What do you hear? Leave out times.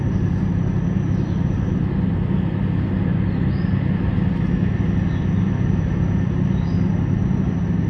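Diesel engines of a river towboat pushing a string of barges: a steady low rumble.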